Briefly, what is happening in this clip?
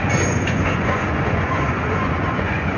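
Freight train of tank cars and covered hoppers rolling past, a steady noise of wheels on rail.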